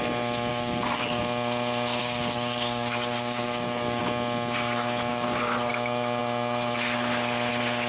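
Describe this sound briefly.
Pressure washer running, a steady buzzing motor drone with the hiss of the spray washing hay and chaff off a hay baler's knotter and bale chamber.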